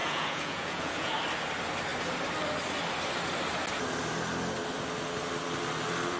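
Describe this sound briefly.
A motor vehicle's engine running with a steady hum whose pitch shifts slowly, over street noise and voices.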